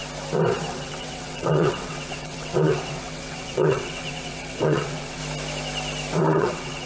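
Lion roaring off-camera: a run of short, deep grunts, about one a second, with one slightly longer grunt near the end. This is the grunting series that closes a lion's roaring bout.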